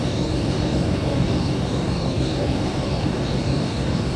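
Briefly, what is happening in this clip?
Burmeister & Wain double-acting two-stroke marine-type diesel engine running: a loud, steady, very fast even beat over a low hum.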